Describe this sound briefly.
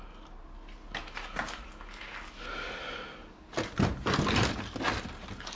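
Parts of a flat-screen TV being handled and set down during a teardown, with scattered knocks and clicks.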